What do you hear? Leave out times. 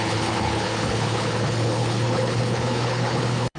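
Small engine driving a livestock-feed chopper, running steadily at high speed. A few times its pitch dips briefly, with a burst of chopping noise, as green fodder is fed into the blades and the engine takes the load.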